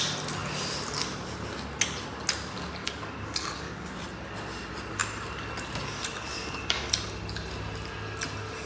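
Close-up eating sounds: wet chewing and lip smacks as people eat rice and meat with their fingers, with many short sharp clicks scattered throughout, over a faint steady low hum.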